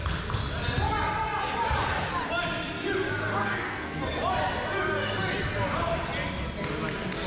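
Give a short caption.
Many players' voices shouting and calling out in a large, echoing gym, with foam dodgeballs bouncing and thudding on the wooden floor.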